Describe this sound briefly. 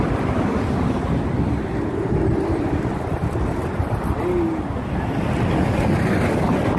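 Wind buffeting the microphone outdoors, a steady low rumble, with faint indistinct voices now and then.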